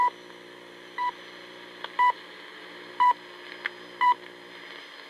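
Radio time-signal pips from a shortwave broadcast: short, identical beeps once a second, five of them, counting down to the top of the hour. They sound over the steady hiss and hum of shortwave reception.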